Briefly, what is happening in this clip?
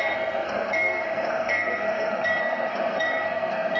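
Sound system of an MTH model BNSF diesel locomotive running.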